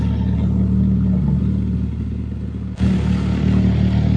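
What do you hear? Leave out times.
Engine of a compact ride-on tractor running steadily under load as it carries a pile of cut branches.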